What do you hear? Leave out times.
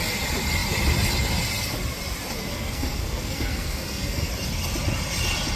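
Lancashire & Yorkshire Railway A Class 0-6-0 steam locomotive No. 52322 arriving slowly past with its coaches, a steady rumble of wheels on the rails.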